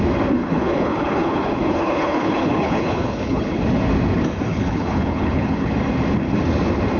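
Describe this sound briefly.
Running sound aboard a KiHa 47 diesel railcar under way: a steady diesel engine drone mixed with wheel and rail noise. Wheels knock over rail joints now and then.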